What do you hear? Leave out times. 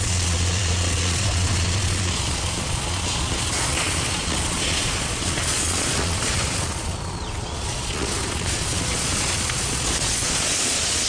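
Marinated pork intestine (makchang) sizzling on a wire grill over a charcoal fire.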